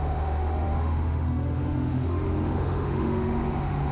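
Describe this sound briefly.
1967 Mustang's swapped-in 5.0-litre V8 pulling hard on a track lap, heard from inside the cabin: the revs climb and fall again and again as it accelerates and slows through corners.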